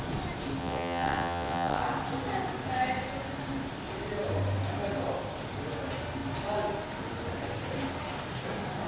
El taller del maestro artesano y orfebre Eligio Rojas. Tiene dos perros y una lora.